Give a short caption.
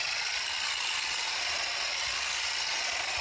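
Battery-powered electric olive harvester (GeoTech Olive Picker 400 EVO) running steadily, its comb rakes beating rapidly through olive branches with a continuous mechanical clatter.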